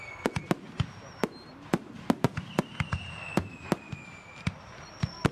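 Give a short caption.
Aerial fireworks display: a dense barrage of shell bursts and crackling.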